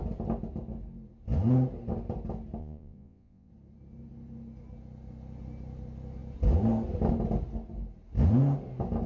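BMW M140i's turbocharged straight-six, revved at a standstill through its M Performance exhaust in Sport mode. There are quick throttle blips right at the start, about one and a half seconds in, about six and a half seconds in and about eight and a half seconds in, each rising sharply and dropping back. Between the second and third blips the engine settles to a quieter, steady idle.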